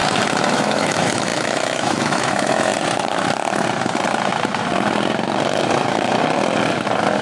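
Several racing lawn mowers' small engines running hard together as the pack drives past on the dirt track, easing off slightly in loudness as they pull away.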